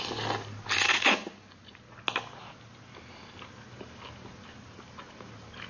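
Mouth sounds of a person eating spicy Samyang instant ramen noodles. There is a short noisy suck at the lips as the noodles go in, then a louder, sharper one about half a second in. After that comes quieter closed-mouth chewing with small wet clicks.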